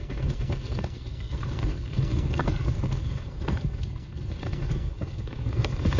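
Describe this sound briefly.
Footsteps on a hiking trail, an irregular run of short knocks and scuffs, over a steady low rumble of wind on the microphone.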